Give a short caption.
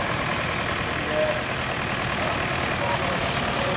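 Engine of a vintage grey Ferguson tractor running steadily at low speed as it drives past, towing a tine cultivator.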